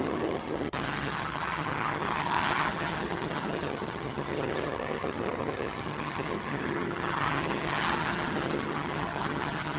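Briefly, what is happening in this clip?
A Volvo FH tractor unit hauling a container trailer drives up and past.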